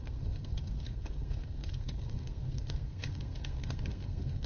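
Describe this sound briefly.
Wood fire crackling in a fireplace: scattered sharp pops and snaps over a steady low rumble.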